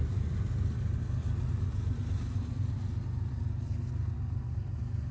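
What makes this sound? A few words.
freight train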